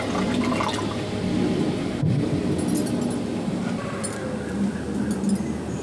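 Water pouring and splashing from a terracotta jug into a clay pot. About two seconds in there is a single dull knock, the loudest sound. After it come light scattered clicks as a wooden spoon stirs in the clay pot.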